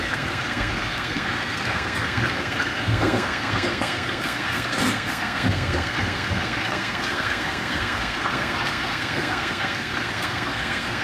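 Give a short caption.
Steady sizzling hiss of food cooking on the stovetop, with a few light crackles scattered through it.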